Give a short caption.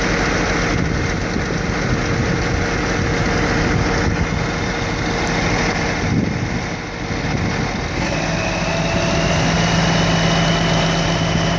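Heavy wrecker tow truck's diesel engine running steadily.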